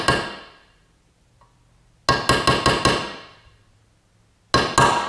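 A ball-peen hammer tapping a steel punch to bend down the metal retaining tab over a spark plug tube seal in an aluminium valve cover. The light, ringing metallic taps come in quick runs of about six a second, with pauses between: one run ending just after the start, another about one and a half seconds in, and a few last taps near the end.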